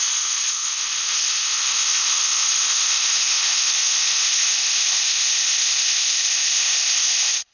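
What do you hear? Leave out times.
A small hand trowel scraping lines through fine sand, making a steady gritty hiss.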